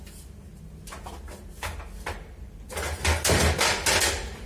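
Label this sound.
ladder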